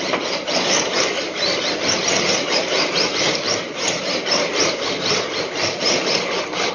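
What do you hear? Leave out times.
Electric RC drift car (Exceed RC Drift King) running on a hardwood floor: steady whirring of motor and gears with rapid ticking, surging and easing with the throttle, and the tyres scrubbing on the wood as it slides.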